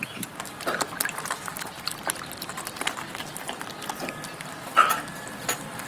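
Wooden chopsticks stirring egg yolks into flour dough in a stainless steel bowl: wet squelching with irregular clicks of the chopsticks against the bowl, and one louder clink with a short metallic ring about four and a half seconds in.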